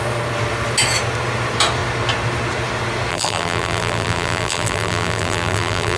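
Metal kitchen tongs clicking against a gas-stove grate and the chile halves as the peppers are turned over the flame: a few sharp clicks, the loudest about three seconds in, over a steady low hum.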